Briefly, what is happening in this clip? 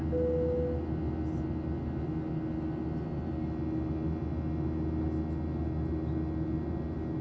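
Steady cabin noise of an airliner in flight: an even rushing roar with steady engine hums underneath.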